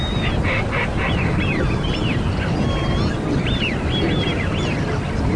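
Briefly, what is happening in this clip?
Many birds calling at once, a dense chorus of short, overlapping calls that runs on without a break and thickens again in the latter part.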